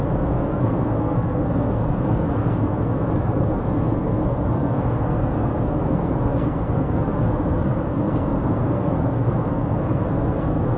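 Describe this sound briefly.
Steady in-flight cabin noise of a Boeing 787-9 airliner, heard from a window seat: a constant rush of engine and airflow noise over a low hum, holding level throughout.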